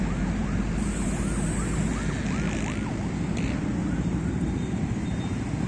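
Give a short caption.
Car on the road: a steady rumble of engine and road noise.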